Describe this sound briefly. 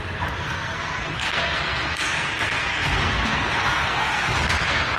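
Ice hockey play: a steady scrape of skate blades on the ice, broken by sharp cracks of sticks on the puck and thuds against the boards.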